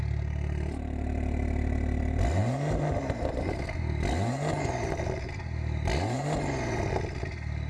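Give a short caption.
BMW M2's turbocharged straight-six through a decatted Fi valved exhaust, exhaust valves closed.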